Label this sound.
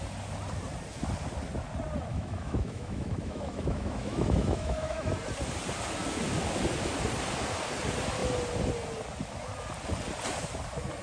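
surf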